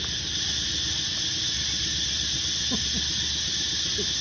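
Steady high-pitched drone of insects, with a few faint short squeaks about three and four seconds in.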